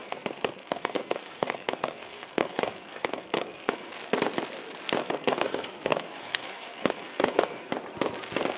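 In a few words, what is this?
fireworks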